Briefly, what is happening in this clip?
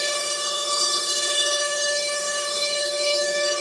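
Thunderbolt 1000 rotating civil defense siren sounding a steady, unwavering-pitch tone at full speed during a test. Its loudness swells and dips gently as the turning horn sweeps toward and away.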